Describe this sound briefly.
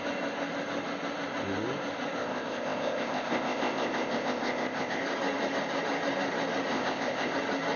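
Horizontal milling machine running steadily, its spindle and arbor turning the gear-cutting cutter: an even mechanical whir with a steady hum.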